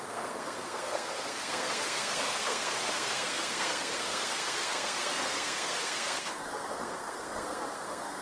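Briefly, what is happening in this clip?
Waterfall pouring down a rock face: a steady, loud rushing hiss of falling water.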